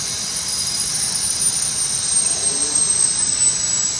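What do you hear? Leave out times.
Steady background room noise: an even hiss over a low hum.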